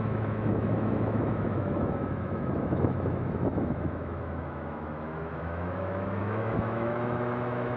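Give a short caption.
A vehicle's engine running steadily under way, with wind noise.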